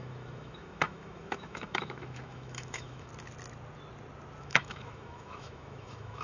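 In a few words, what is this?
clay jar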